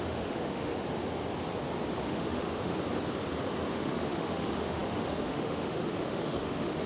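River water rushing over rocks and a small rapid: a steady rushing noise, with two faint ticks, one about a second in and one near the end.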